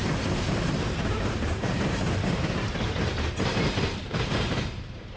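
Loaded coal hopper cars of a freight train rolling past, a steady rumble of steel wheels on rail with a few sharp clacks over rail joints. The sound drops away about five seconds in as the last car passes.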